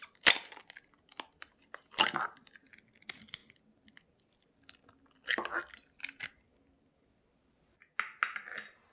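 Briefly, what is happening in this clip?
Close-up handling of raw eggs and a ceramic egg separator: about five separate bursts of sharp taps, clicks and crunches of eggshell, with ceramic clinks, as eggs are cracked and the yolks separated from the whites.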